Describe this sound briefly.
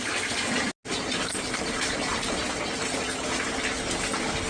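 Running water splashing.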